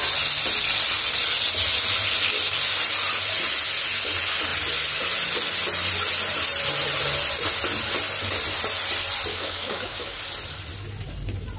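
Chopped onion sizzling in hot oil in an aluminium kadai, stirred with a steel spatula that clicks against the pan now and then. The sizzle dies down near the end.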